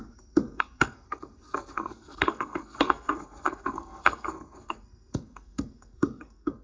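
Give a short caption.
Stone pestle pounding in a stone mortar, crushing ingredients to a powder.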